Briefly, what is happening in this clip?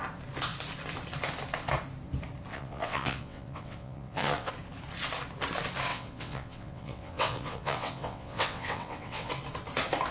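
Cardboard trading-card hobby box being opened by hand and its packs of cards taken out and set down: a run of light rustles, scrapes and taps, with a few sharper knocks.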